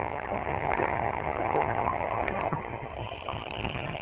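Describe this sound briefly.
Underwater water noise.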